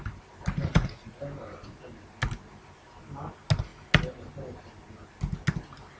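Computer keyboard keystrokes: faint, irregular typing, about a dozen separate key clicks with short pauses between them.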